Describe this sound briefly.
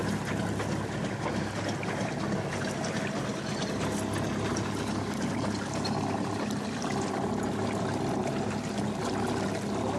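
Water churning and trickling steadily around a pedal boat under way, with a faint steady hum underneath.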